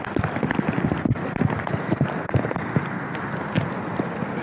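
Heavy rain and fast-flowing muddy floodwater: a loud, dense crackling patter.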